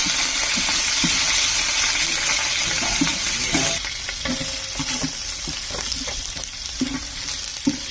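Green chillies and onions sizzling in hot oil in a large metal pot while a steel ladle stirs them, scraping and knocking against the pot. The sizzle is loudest for about the first four seconds, then drops to a lower hiss.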